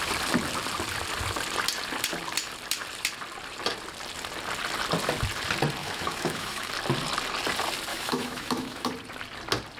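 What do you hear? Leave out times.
Battered Korean fritters (twigim) frying in a large steel deep fryer of hot oil: a steady sizzle.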